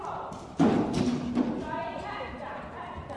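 Voices talking, with one sharp thud a little over half a second in.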